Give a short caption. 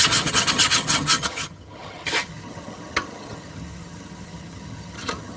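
Hand hacksaw cutting through a thick mild steel bar clamped in a bench vise, with rhythmic back-and-forth strokes.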